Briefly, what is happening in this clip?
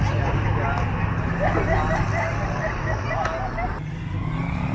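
Street background of several people's voices chattering over a steady low traffic hum.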